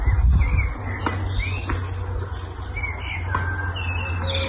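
Wild birds chirping and singing throughout, with three sharp taps of a tennis ball struck on racket strings during a short volley exchange. A brief low rumble about half a second in is the loudest moment.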